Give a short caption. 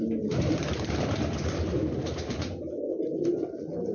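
Domestic pigeons cooing continuously, the calls overlapping without pause. A few short bursts of noise cut across them.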